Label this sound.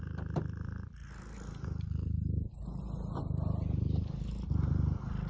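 cat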